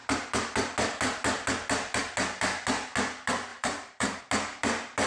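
Rubber mallet rapidly and steadily striking 18-gauge sheet steel clamped under a bar on a steel plate, about four blows a second, each with a short metallic ring, bending the sheet over the bar's edge.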